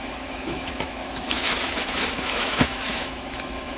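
Plastic packing material rustling and crinkling for about two seconds, with a few light knocks and one sharp click, as items are handled and lifted out of a box lined with bubble wrap.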